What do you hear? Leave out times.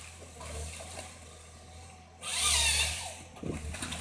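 Timberjack forestry harvester at work.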